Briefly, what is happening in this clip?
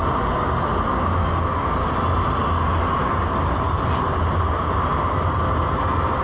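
Steady low hum and hiss of background noise in a large indoor hall, with no distinct events.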